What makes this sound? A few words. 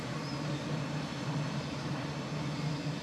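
train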